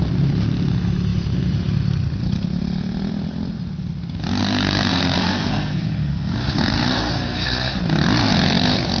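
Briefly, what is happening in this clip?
Motocross dirt bike engines revving as the bikes ride laps of a dirt track. Their notes rise and fall over and over, swelling louder several times as bikes pass nearer or open the throttle.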